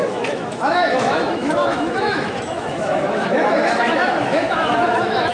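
Indistinct chatter: several people talking at once, with no single clear voice.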